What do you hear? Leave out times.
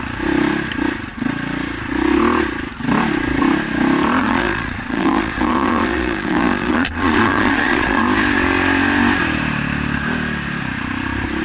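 KTM 520 MXC single-cylinder four-stroke dirt bike engine being ridden hard on a rough trail.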